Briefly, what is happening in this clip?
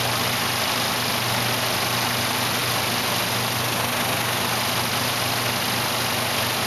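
Water rushing and churning steadily through a Tri-Pax flume washer carrying baby leaf spinach, over a steady low machine hum.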